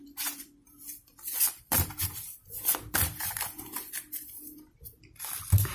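A deck of tarot cards being shuffled by hand: a handful of short papery slaps and swishes at uneven intervals, with a faint steady hum underneath.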